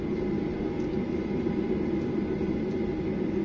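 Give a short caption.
Cabin noise of a Boeing 737-800 taxiing: the steady hum of its CFM56-7B engines at low power, with a thin, steady high whine over it.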